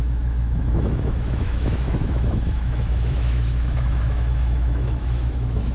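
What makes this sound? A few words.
boat motor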